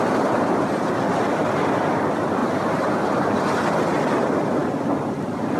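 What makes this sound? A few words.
lake waves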